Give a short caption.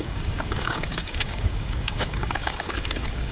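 Scattered small clicks and taps of a screwdriver working at a wiring connector block as the printer's main drive is disconnected.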